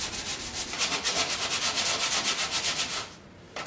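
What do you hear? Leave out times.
Hand sanding of a car's primed steel body panels with a sanding sponge: quick back-and-forth rasping strokes.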